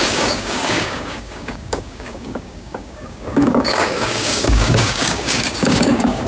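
A tote bag and the things inside it being handled: irregular rustling and soft bumps, with sharper knocks about three and a half, four and a half and five and a half seconds in.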